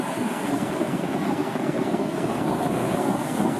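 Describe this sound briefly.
Sea surf: waves breaking and washing up a sandy beach in a steady rush.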